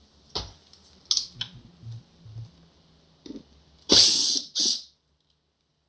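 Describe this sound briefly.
Small cordless screwdriver running in three short bursts, driving out the screws that hold an electric unicycle's control board. Before them, scattered light clicks of wire connectors being handled and unplugged.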